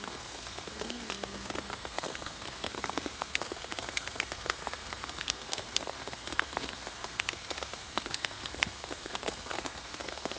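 Rain falling on a Coleman dome tent, heard from inside: a steady hiss with many sharp taps of single drops on the fabric.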